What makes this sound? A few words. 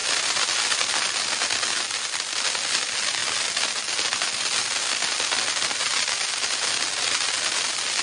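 fountain firework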